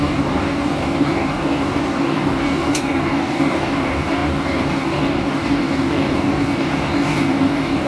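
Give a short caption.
Caterpillar 330D L excavator's C9 six-cylinder diesel engine running steadily while working.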